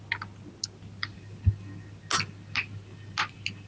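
Computer keyboard keys typed one at a time: about ten faint, irregularly spaced clicks, a few louder than the rest.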